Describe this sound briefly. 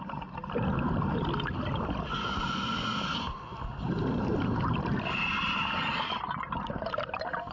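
Scuba diver breathing through a regulator: a hiss on each inhale.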